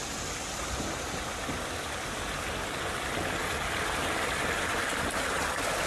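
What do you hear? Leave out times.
A Jeep Wrangler JL towing a small off-road camper trailer wades through flood water: tyres churning and splashing, with the engine running low underneath.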